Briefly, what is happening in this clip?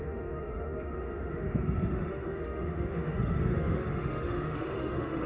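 Steady drone of a distant engine, with several held tones that drift slowly in pitch over a low rumble.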